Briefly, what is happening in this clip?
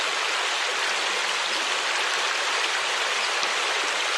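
Steady, even hiss of a water ambience recording, gentle rain and running water, playing as background sound.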